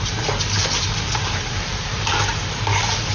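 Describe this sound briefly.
Gram-flour (besan) batter bhaliyan deep-frying in hot oil, a steady sizzle with a low hum beneath it. Several sharp clicks, about seven, break through the sizzle.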